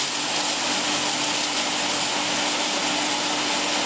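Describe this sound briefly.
Wood hammer mill and its blower fan running without a break: a steady hum over a dense, even rushing noise.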